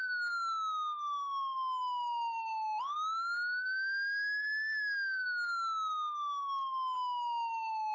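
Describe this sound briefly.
A siren wailing loudly, starting suddenly.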